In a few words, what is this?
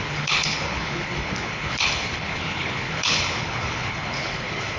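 scissors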